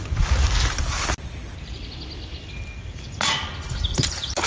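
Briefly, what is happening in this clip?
Disc golf discs striking.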